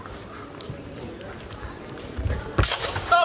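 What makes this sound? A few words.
longsword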